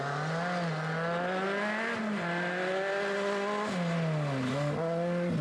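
Honda Civic hatchback rally car's four-cylinder engine running at high revs through a gravel corner. Its pitch climbs and drops several times as the throttle is lifted and reapplied.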